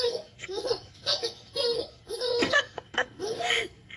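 A toddler laughing in a run of short, rhythmic bursts, about two a second, with the loudest burst a little past halfway.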